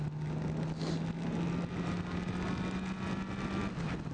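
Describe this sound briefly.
Motorcycle engine running at highway speed, heard on board over wind noise.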